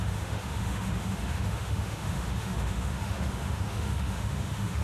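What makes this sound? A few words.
potato washer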